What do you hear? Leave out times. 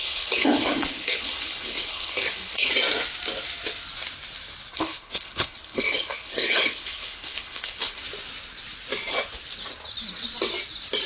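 A metal spatula scraping and clattering in a metal wok as onions, green chillies and dried fish are stir-fried, with a light sizzle of frying underneath.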